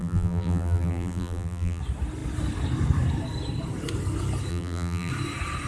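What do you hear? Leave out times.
Hyundai Starex turbodiesel engine running with a steady low rumble and a faint hiss of air at the turbocharger. The owner blames the low power and weak boost on a turbo whose inner bearing is worn and leaking oil.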